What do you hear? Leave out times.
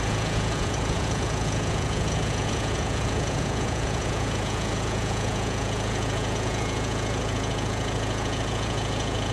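Diesel engines of Unimog off-road trucks running with a steady low drone that holds even, without revving up or down.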